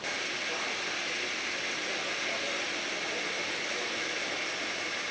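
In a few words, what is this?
ambient noise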